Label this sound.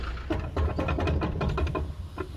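wheel bearing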